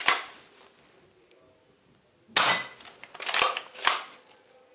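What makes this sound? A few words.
toy dart blaster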